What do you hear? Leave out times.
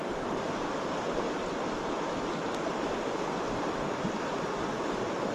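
Fast mountain river current rushing steadily, an even, unbroken sound of flowing water.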